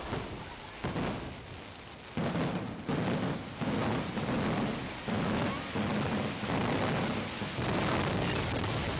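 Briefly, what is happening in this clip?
Fireworks display at close range.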